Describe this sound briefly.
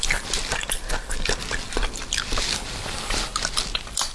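Close-miked eating of spicy sea snails in their shells: wet sucking and slurping to draw the meat out, with chewing and many sharp clicks and smacks coming irregularly.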